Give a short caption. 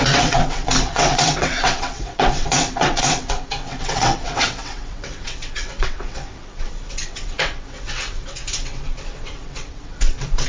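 Plastic grille cover of a Broan 655 bathroom heater/fan/light being handled and worked onto the ceiling housing: irregular clicks, taps and scrapes of plastic against the housing.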